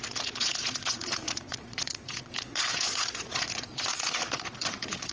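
Foil wrapper of a Contenders football card pack being crinkled and torn open by hand: a busy run of sharp crackles and rustling.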